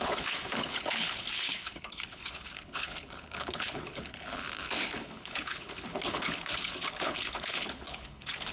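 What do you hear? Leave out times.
Irregular small clicks, taps and rattles of plastic and a steel screwdriver as an Epson WorkForce inkjet printer's control panel is unscrewed and its plastic housing handled and taken apart.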